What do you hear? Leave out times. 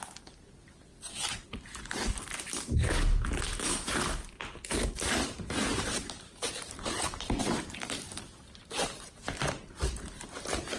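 Hands squeezing, pressing and folding a large mass of glossy slime mixed with clay, giving uneven wet squishes, pops and crackles.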